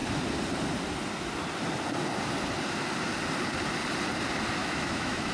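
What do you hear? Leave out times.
Steady rushing outdoor noise of wind and moving water at a river mouth, with no distinct events.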